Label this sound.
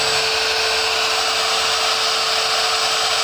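angle grinder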